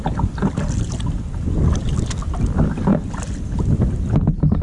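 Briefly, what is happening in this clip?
Wind buffeting the microphone on a kayak's bow, with water splashing and slapping against the hull on choppy water.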